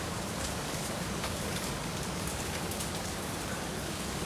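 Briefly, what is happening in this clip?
Steady rain falling, with scattered sharp drip ticks.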